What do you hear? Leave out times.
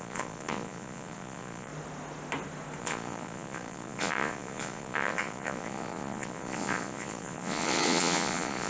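Handling noise from working on a Cooler Master PC case.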